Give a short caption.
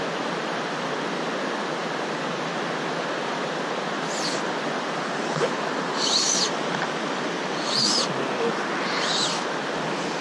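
Steady rushing of stream water flowing into a pool.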